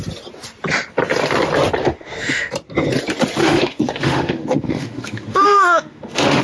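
Things being moved and handled inside a camper van: a series of rustles and knocks, with a short squeaky sound that wavers in pitch about five and a half seconds in.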